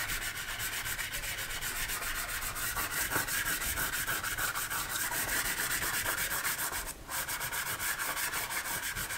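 Soft chalk pastel scraping across paper in quick, repeated back-and-forth strokes as a broad area is shaded in, faint and scratchy, with a brief break about six and a half seconds in.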